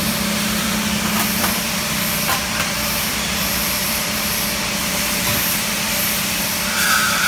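Ultrasonic label-cutting machine running with a steady hum and hiss, broken by a few sharp clicks; a steady high tone comes in near the end.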